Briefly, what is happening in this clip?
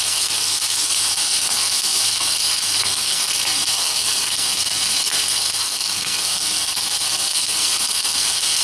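Diced chicken and squash sizzling steadily in a frying pan, with small pops throughout and a couple of sharper crackles.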